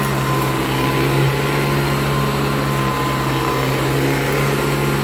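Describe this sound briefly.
Hoover Decade 80 upright vacuum running on carpet with a chattery noise, which the owner puts down to the brushroll; he suspects its bearings were worn by carpet freshener powder.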